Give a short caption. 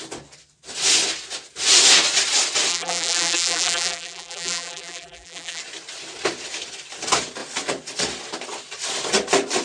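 Irregular rustling and crinkling of a self-adhesive polyethylene foam (isolon) sheet and its plastic backing film as the foam is pressed and smoothed by hand onto a PVC sewer pipe.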